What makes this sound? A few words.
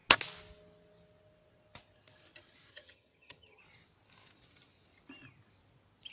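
gunshot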